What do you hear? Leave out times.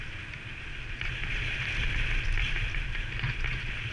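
Mountain bike descending a dirt trail: wind buffeting the camera microphone, tyres rolling over the ground and the bike rattling over bumps in a run of clicks.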